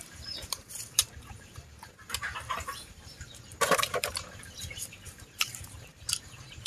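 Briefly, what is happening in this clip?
Close-miked eating of fried chicken and fresh vegetables.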